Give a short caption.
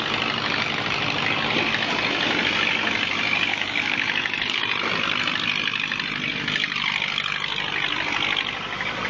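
Diesel engine of a river express boat idling steadily, a loud hum of several steady tones.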